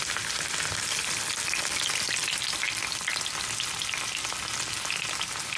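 Pre-boiled potato halves frying in shallow oil in a pan: a steady sizzle with frequent small pops and crackles.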